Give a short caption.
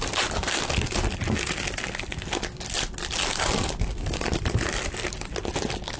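Plastic wrappers of Panini Hoops basketball card packs being torn open and crinkled, with cards rustling as they are handled.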